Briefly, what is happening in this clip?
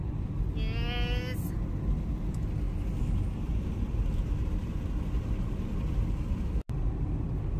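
Steady low rumble of a car's road and engine noise heard from inside the moving cabin.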